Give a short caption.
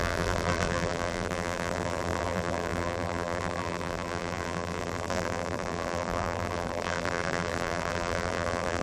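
Ocean surf washing and breaking, with wind on the microphone adding a low rumble.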